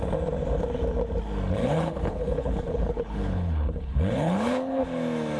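Turbocharged 3.0-litre inline-six of a 2015 BMW 335i, breathing through a 4-inch downpipe and mufflers with their valves deleted, revving hard three times, the last and highest climb about four and a half seconds in, then the revs falling away slowly.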